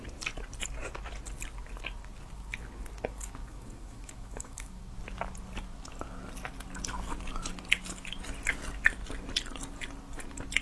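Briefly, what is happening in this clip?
Close-miked biting and chewing of spicy whole shrimp, the shells crunching and cracking in many short sharp clicks.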